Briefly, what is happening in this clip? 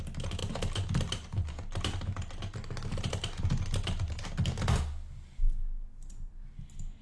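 Typing on a computer keyboard in bursts of rapid keystrokes: short runs early on.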